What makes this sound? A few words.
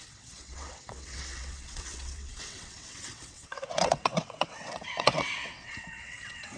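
chicken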